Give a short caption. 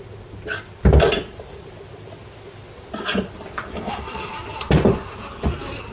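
Scattered metal clinks and knocks as a Honda CT110 cylinder head, small valve parts and hand tools are picked up and set down on a workbench, in irregular clusters with short quiet gaps.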